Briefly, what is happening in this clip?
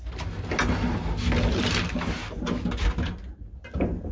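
An old lift's wooden doors and folding metal lattice gate being worked by hand: scattered clicks and knocks.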